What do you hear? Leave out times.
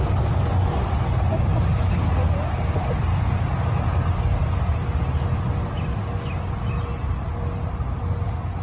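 Backyard chickens clucking now and then as they forage, over a steady, evenly pulsed high insect chirping and a low rumble.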